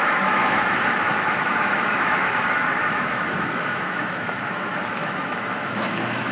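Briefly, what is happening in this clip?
2007 Chevrolet Avalanche pickup pulling away and driving off, its engine note and tyre noise fading steadily as it moves off.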